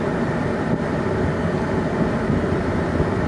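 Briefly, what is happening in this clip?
Steady engine and road noise of moving vehicles, an unbroken rumble.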